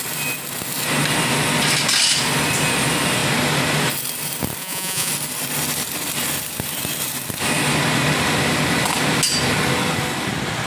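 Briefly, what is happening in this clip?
Electric arc welding with a stick electrode on a steel fence frame.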